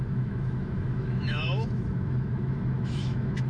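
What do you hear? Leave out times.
Steady road and engine drone inside the cabin of a 2017 Honda Civic EX-T, its 1.5-litre turbo four cruising at highway speed, with voices heard on and off over it.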